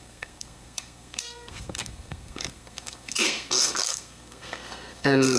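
Shutter release of a Lomomatic 110 camera being pressed: a string of small, irregular clicks and a brief creak, with no single clear shutter sound to show when the picture is actually taken. A louder short hissing noise comes twice in quick succession a little past halfway.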